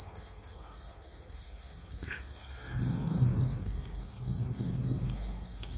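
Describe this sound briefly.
A cricket chirping steadily.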